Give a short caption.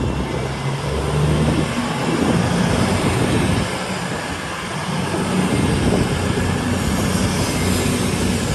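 A train running past.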